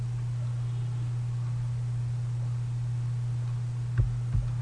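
Steady low electrical hum, with two short clicks close together a little over three and a half seconds in.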